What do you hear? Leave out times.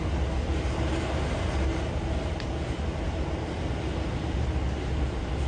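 Cabin sound of a Class 455 electric multiple unit running: a steady low rumble.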